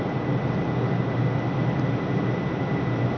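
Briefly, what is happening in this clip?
Steady background hum of a large indoor sports hall, with a faint, constant high-pitched tone running through it.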